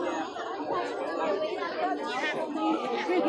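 Several people talking at once: indistinct, overlapping chatter of voices with no single clear speaker.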